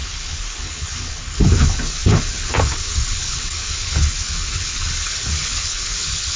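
Steady hiss at a camp stove, with a few knocks and clatters of a plate and cutlery about one and a half to two and a half seconds in and once more a little later.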